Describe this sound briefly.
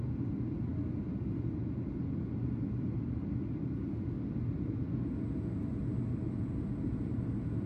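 Steady in-flight cabin noise of a Boeing 737-800 with CFM56-7B turbofans: a constant low rumble of engines and airflow over the fuselage.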